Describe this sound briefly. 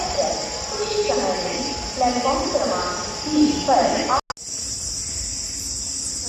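Crickets chirping in a steady high-pitched drone throughout.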